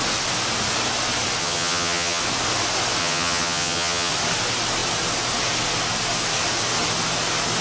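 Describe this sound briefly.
Steady, loud rushing noise with a low hum underneath, unchanging throughout.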